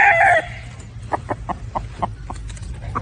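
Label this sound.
rooster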